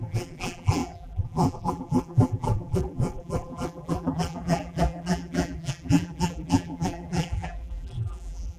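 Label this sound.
scissors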